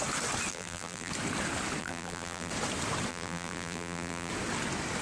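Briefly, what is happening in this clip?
Steady wash of ocean surf breaking over a shallow rocky shore, with a few brief clicks.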